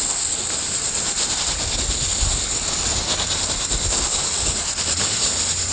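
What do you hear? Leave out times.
Steady hiss of a shallow stream running over stones, with irregular low rumbles of wind on the phone's microphone.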